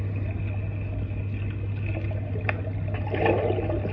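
Underwater camera audio from a manta ray swim, played back through a tablet's speaker: a steady low hum under faint muffled water sounds, with a short click and a brief burble of water or bubbles about three seconds in.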